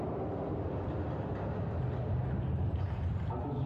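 Roller coaster pre-show soundtrack: a steady low rumble with a voice speaking through it, the voice growing clearer near the end.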